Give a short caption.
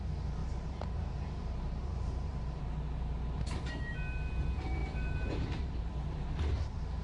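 Running noise heard inside a JR West 221 series electric train.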